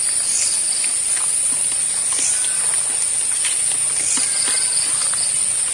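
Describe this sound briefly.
Night chorus of frogs and insects: a steady high-pitched insect trill runs throughout.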